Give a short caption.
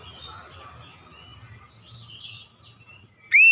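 Oriental magpie-robin singing.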